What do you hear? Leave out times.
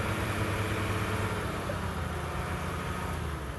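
Heavy earthmoving machine's diesel engine running loud.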